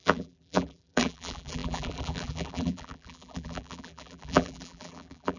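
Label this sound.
knife chopping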